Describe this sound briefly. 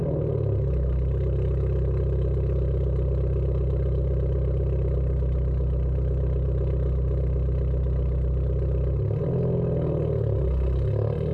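Dodge Neon's four-cylinder engine idling, heard at the tailpipe as a steady, dull exhaust note.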